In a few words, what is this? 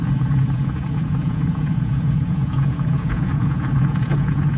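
boiling water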